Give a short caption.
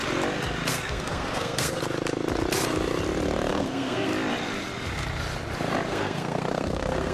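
Enduro dirt bike engine being ridden hard on a dirt trail, its revs rising and falling again and again as the throttle is worked, with a few knocks and clatter from the bike over rough ground.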